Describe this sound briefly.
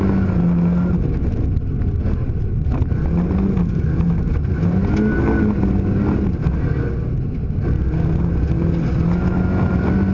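Rally car engine heard from inside the cabin under hard driving, its note repeatedly rising as it revs up and dropping back at each gear change or lift, over a steady rumble of tyres on gravel.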